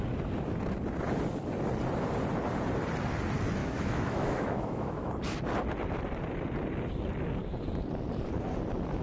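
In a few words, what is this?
wind noise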